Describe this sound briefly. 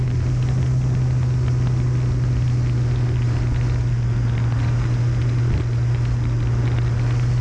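Onboard sound of an electric RC model plane in flight: its Sunnysky 2216 brushless outrunner motor and propeller drone at a steady pitch, under an even rush of air past the airframe.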